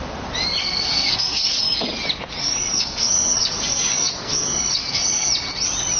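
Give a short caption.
Small birds singing and calling among the trees, over a steady rustle of leaves and branches being pushed about by hand.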